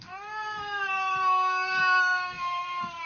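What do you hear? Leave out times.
Cat yowling in two long, drawn-out calls, each held on a steady pitch that sags slightly.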